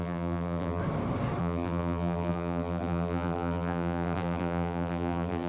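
Cabin noise inside a running Taiwan High Speed Rail 700T train: a steady low rumble with a few faint ticks.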